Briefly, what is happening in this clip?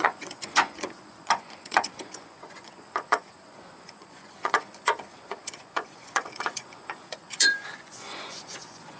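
Socket ratchet on a long extension clicking as it works a fastener on a car's power steering rack, with scattered metal clinks and knocks.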